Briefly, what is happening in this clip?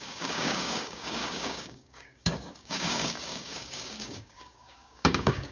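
Household handling sounds.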